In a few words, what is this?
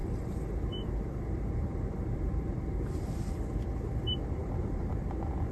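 touchscreen beep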